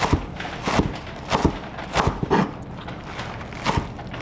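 Kitchen knife chopping green onions on a wooden cutting board: a series of sharp, irregularly spaced knocks as the blade strikes the board.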